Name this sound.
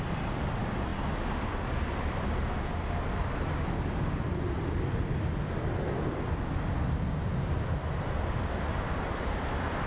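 jet engine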